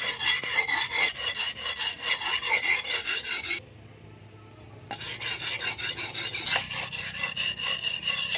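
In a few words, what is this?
knife sharpening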